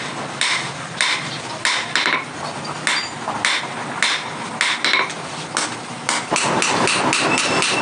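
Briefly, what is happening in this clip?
Hand hammer striking a knife blade of sprocket steel on a steel post anvil.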